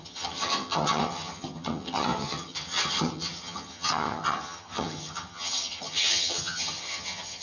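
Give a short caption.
Wooden skirting board being pushed and knocked into place against a wall and tiled floor: a run of irregular knocks, taps and scrapes.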